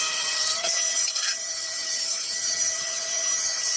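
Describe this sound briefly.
Combination jointer-planer running as boards are planed. The cutterhead whines at a steady pitch that sags briefly now and then under load, over the hiss of blades shaving wood.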